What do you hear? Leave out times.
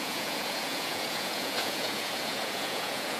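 Swollen, muddy creek rushing over small cascades, a loud, steady flow.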